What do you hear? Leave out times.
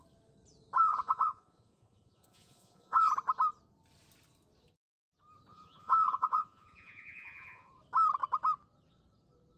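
Caged zebra dove (perkutut) cooing.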